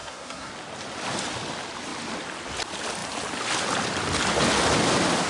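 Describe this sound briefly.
Surf and shallow water washing over a rocky shore, with wind buffeting the microphone.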